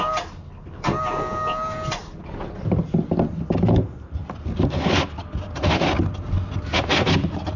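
Bilge pump's small electric motor whining on twice, about a second each time, as the newly fitted float switch is lifted to test it. After that come irregular light clicks and knocks of handling.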